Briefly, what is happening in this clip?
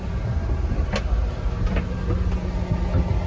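Airbus A321neo cabin hum, steady with a low tone, and a few light clicks.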